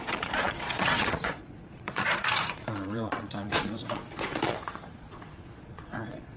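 Handling of die-cast toy cars and clear plastic blister packaging on a metal tabletop: a few short bursts of crinkly plastic rustling, the loudest about two seconds in, with light clicks and clinks.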